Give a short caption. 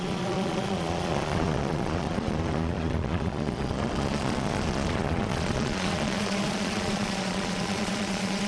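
Multirotor drone's electric motors and propellers whining, heard close from the onboard camera.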